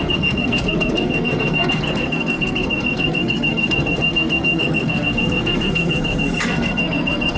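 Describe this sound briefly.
1960 Bern Standard streetcar running over tramway track, heard from the cab: a steady rumble of wheels and motors.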